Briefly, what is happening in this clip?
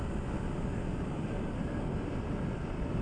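Motorcycle engine pulling away.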